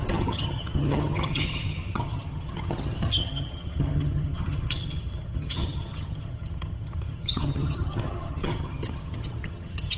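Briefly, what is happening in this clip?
Tennis rally on an indoor hard court: sharp racket strikes and ball bounces at irregular intervals, with short high squeaks from shoes on the court, echoing in a large hall.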